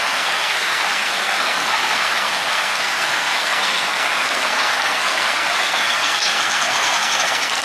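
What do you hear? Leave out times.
Steady rain-like hiss with faint, scattered ticks, even in level throughout.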